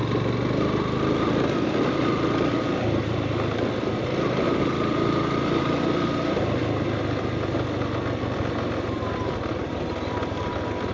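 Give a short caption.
Motorcycle engine running steadily at low speed over a rough dirt track, its pitch wavering up and down with the throttle.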